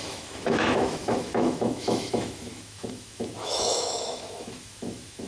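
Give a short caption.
Footsteps and scuffs over rubble and broken boards on a littered floor.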